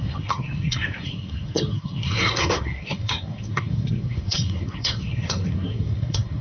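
Watermelon being bitten and chewed close to the microphone: wet smacking and crunching clicks at an irregular pace, with a juicy bite near the start and another about two and a half seconds in, over a steady low hum.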